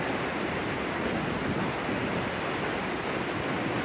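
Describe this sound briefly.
Steady rush of a mountain waterfall and stream, a full even hiss.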